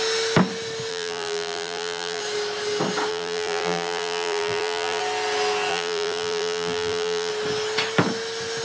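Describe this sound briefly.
Makita trim router whining as it cuts into a solid wood block, its pitch dipping and recovering as the bit takes load.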